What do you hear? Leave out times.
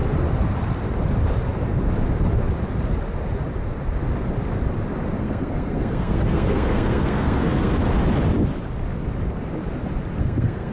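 Whitewater rapids rushing and splashing around a canoe's bow, loud and steady.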